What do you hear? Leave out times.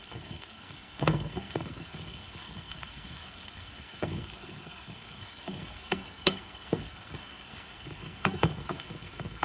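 Okra and other vegetables sizzling in a pot with a steady hiss, while a wooden spatula stirs them, knocking and scraping against the pan at irregular intervals.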